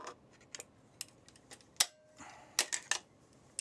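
Sharp metallic clicks and clacks, about half a dozen spread over a few seconds, as Vise-Grip sheet-metal pliers are clamped onto an LED par can's bent metal mounting bracket to bend it straight. The loudest click comes about halfway through and is followed by a short faint ring.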